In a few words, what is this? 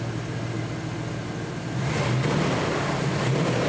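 car engine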